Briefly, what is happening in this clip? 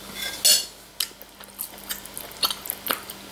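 Close-miked eating: chewing and biting on pieces of meat from a bowl of meatball soup, with small clicks throughout. A metal spoon clinks against the bowl.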